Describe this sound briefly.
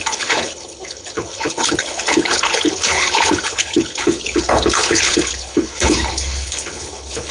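Tap water running into a metal sink while a gutted armadillo carcass is rinsed under it by hand, with irregular splashes and knocks as it is turned and scrubbed.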